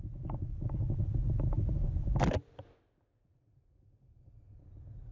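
Handling and wind rumble on the camera, then a single rifle shot about two seconds in, after which the sound cuts off abruptly.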